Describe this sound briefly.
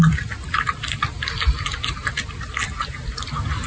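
A puppy chewing food from her bowl: faint, irregular crunches and clicks.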